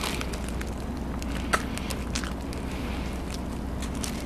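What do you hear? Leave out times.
A person biting and chewing fried chicken, with irregular sharp crunches and mouth clicks.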